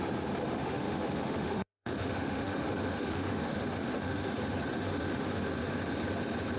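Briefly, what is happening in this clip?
Diesel-electric locomotive No. 4014 idling steadily at rest.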